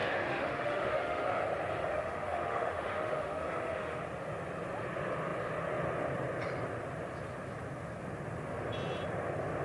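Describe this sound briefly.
Airbus A330's twin jet engines running at high power on the runway.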